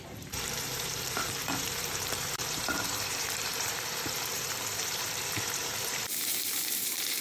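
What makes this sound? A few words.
frying food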